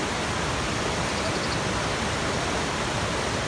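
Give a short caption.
Whitewater rapids rushing steadily.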